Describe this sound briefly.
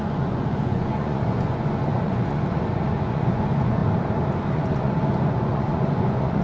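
Steady road and engine noise heard inside a car's cabin while driving at motorway speed.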